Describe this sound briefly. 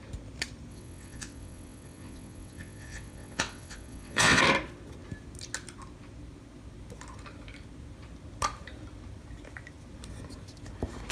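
Black felt-tip marker drawing on paper: faint scattered scratches and taps of the tip as lines are drawn.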